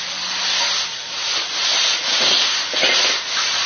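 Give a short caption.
Loose soil being scraped and spread with a hand tool, a rasping sound in repeated strokes.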